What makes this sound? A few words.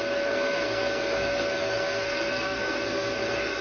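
water pump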